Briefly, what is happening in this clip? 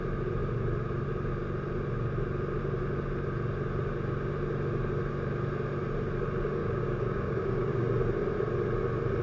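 Piaggio P.149D's piston engine and propeller droning steadily in flight, heard from inside the cockpit.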